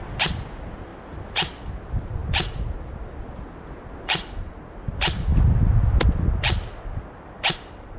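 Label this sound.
airsoft rifle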